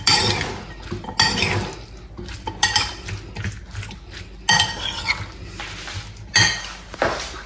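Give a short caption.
Metal utensil stirring chickpea and potato chaat in a ceramic bowl: irregular clinks and scrapes against the bowl, with a handful of sharper clinks standing out.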